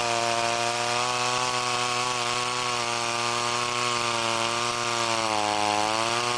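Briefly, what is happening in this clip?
Dayton 4Z252 chainsaw (a Poulan 5200, 85cc two-stroke) running at full throttle while bucking a 29-inch red oak log with a 24-inch bar, the engine note sagging briefly a few times under load.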